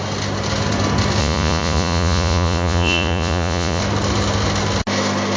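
Steady buzzing hum of aquarium air pumps with the rushing bubble of aeration in the tanks, briefly cut off just after four and a half seconds in.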